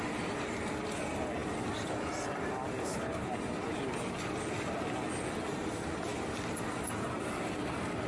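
Steady babble of many voices filling a busy exhibition hall, with a few faint clicks of opal slabs knocking against each other as they are sorted by hand in a plastic tub.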